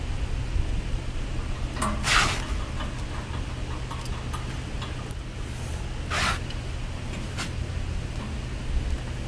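Hand-tool work on the steel frame of a concrete block-moulding machine: a few light metal clicks and two short scraping rasps, about two and six seconds in, over a steady low rumble.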